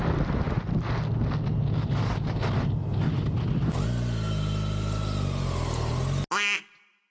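Kawasaki Ninja 1000's inline-four engine running under wind buffeting on the microphone while riding, then settling to a steady idle about four seconds in. Near the end comes a short, loud blip rising in pitch, after which the sound cuts off abruptly.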